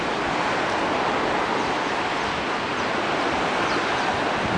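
Sea surf washing onto a small beach and rocks, a steady even rush, with a few faint short high chirps from about one and a half seconds in.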